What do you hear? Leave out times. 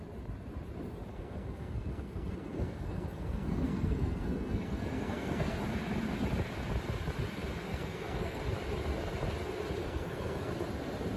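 Steam-hauled passenger train running, heard from an open carriage window: a steady rumble of the carriage wheels on the track with clacking over the rail joints.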